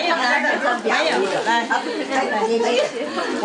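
Several people talking at once in a crowded room: overlapping chatter with no words clear enough to make out.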